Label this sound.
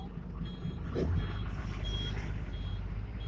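reversing alarm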